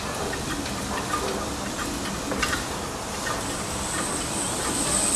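Pressure hose being wound onto a hand-cranked hose reel: light clicks and rattle from the turning reel and the hose sliding through the hand and guide. A thin, steady high tone joins in for the last two seconds.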